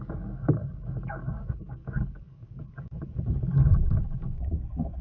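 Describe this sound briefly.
Water splashing and sharp knocks against a plastic kayak hull as a hooked kingfish thrashes at the boat's side and is gaffed.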